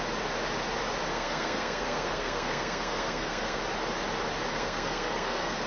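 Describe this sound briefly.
A ship's wake churning behind the stern: a steady, even rush of water with a low hum underneath.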